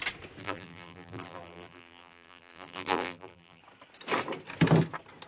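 Knocks, taps and clunks of a camper door frame being fitted into the doorway, a few scattered strikes with the loudest cluster about four and a half seconds in.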